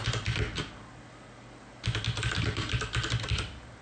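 Typing on a computer keyboard: a short run of keystrokes, a pause of about a second, then a longer run of keystrokes.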